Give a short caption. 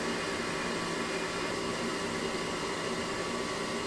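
CNC lathe running with its spindle spinning and the tool cutting the bar stock, turning it down.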